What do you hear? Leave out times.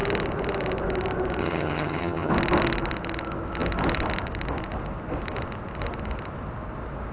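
Tobu Railway electric train running, heard from inside the carriage.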